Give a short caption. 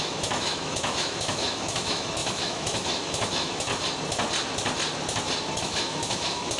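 Veneer clipper on a rotary peeling line cutting a ribbon of maritime pine veneer into sheets.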